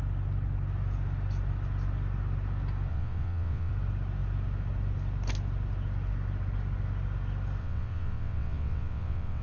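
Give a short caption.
Steady low hum throughout.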